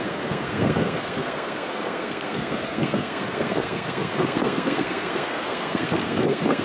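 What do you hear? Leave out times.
Blizzard wind blowing steadily, with irregular gusts buffeting the microphone in low booms.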